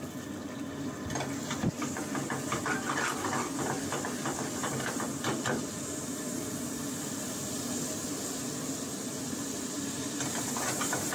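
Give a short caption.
Food sizzling in a steel kadai over a high-flame commercial gas burner, a steady hiss.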